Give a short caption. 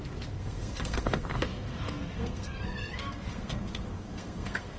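Household doors being opened to let dogs out: handles and latches clicking, with the dogs' claws clicking and scrabbling on the hard floor.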